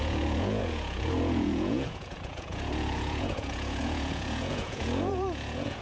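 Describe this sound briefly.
Husqvarna TE300i two-stroke enduro motorcycle engine being ridden over a rough trail, its pitch rising and falling again and again with the throttle. The engine is running freshly idle-adjusted, which the rider says makes it run a lot happier.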